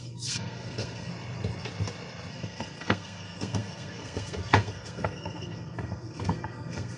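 Scattered clicks and knocks of metal on hard plastic as a replacement washing-machine gearbox is fitted to the tub base and worked into place with a metal rod, over a steady low hum.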